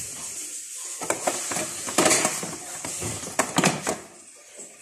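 Kitchen containers and utensils being rummaged and knocked about in a cupboard: a run of knocks and clatters through the middle, going quieter near the end.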